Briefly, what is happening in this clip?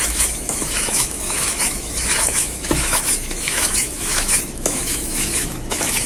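A hand squishing and kneading raw ground-meat meatball mixture in a stainless steel bowl.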